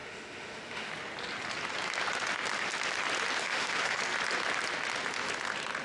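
Arena audience applauding: the clapping builds about a second in, is loudest in the middle and dies away near the end.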